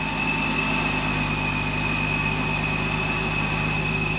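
Supercharged 3.7-litre V6 of a Nissan 370Z Nismo idling steadily at the exhaust tips, with a steady high whine over the exhaust note.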